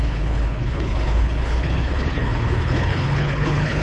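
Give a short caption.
Heavy diesel engines of a Kenworth tandem dump truck and the asphalt paver running steadily as the raised box unloads asphalt into the paver, with a few sharp clicks from the camera gimbal.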